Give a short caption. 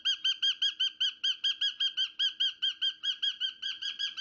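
A bird calling in runs of rapid, evenly spaced notes at one steady pitch. The runs come in several bouts with short breaks.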